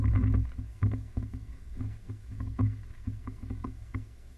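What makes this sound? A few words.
wind noise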